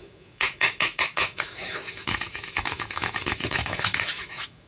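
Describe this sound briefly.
Pressed face powder in a compact being scratched and crumbled with a plastic stick.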